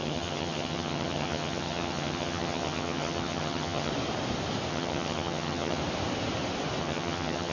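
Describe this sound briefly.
Waterfall cascading over rock ledges and boulders: a steady, even rush of falling water.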